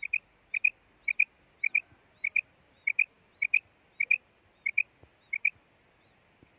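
Female common quail (batair) calling: a quick two-note call, repeated eleven times about every half second, stopping about five and a half seconds in.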